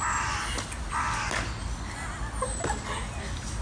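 Footsteps of shoes striking stone paving: four sharp, separate steps, roughly one every second and a half. A crow caws twice in the first second and a half, with faint bird chirps in the background.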